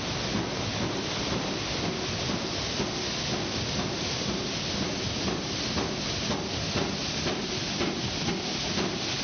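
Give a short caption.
Water rushing onto a turning water wheel.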